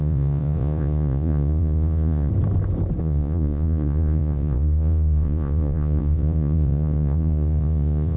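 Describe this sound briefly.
Nissan Skyline DR30 RS Turbo's FJ20ET turbocharged four-cylinder engine running under way.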